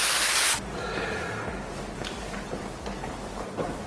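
Compressed-air spray gun spraying hydro-dip activator onto the film floating on the water: a steady hiss that cuts off abruptly under a second in.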